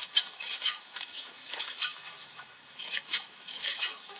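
Hand shears snipping through a sheep's wool, a string of sharp metallic clicks coming in irregular clusters.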